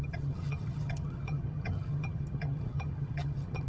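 Car engine and road rumble heard from inside the cabin, with a turn-signal indicator ticking evenly a little over twice a second.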